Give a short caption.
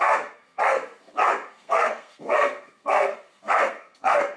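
A dog barking repeatedly at a toy car.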